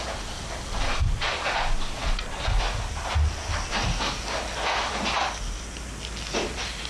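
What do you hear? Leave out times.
Masking tape being peeled slowly off a black spray-painted plexiglass sheet: irregular short crackling, rasping strokes as the tape lifts, with a few low bumps from handling the sheet.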